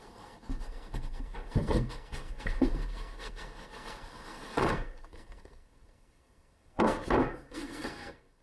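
Cardboard lid of a model kit box rubbing and scraping as it is worked loose and lifted off. A sharp hit about four and a half seconds in, then two loud knocks in quick succession about seven seconds in, as the lid and box are set down on a wooden table, followed by a brief rustle.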